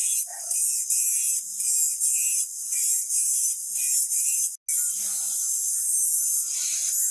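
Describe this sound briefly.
Angle grinder with an abrasive disc grinding a forged steel axe head.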